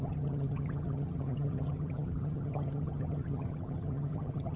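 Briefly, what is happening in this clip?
Fish-tank ambience: a steady low hum with constant fine bubbling and trickling water.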